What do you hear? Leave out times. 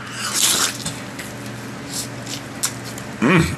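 Mouth noises of eating a sauced egg roll.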